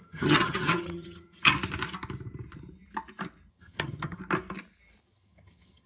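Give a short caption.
A screwdriver and a stick scraping and knocking caked dust out of a Dyson vacuum cleaner's clear plastic dust bin and cyclone. Irregular scrapes and hard plastic clatters come in a string of bursts, with sharp clicks between them.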